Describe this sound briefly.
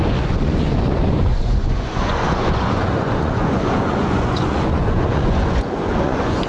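Strong wind buffeting the microphone: a steady, loud rumbling rush with no break.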